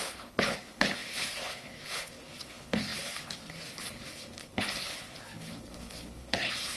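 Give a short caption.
Wet, sticky bread dough being mixed and worked by hand in a bowl: irregular squelches and soft smacks, with scattered short knocks against the bowl.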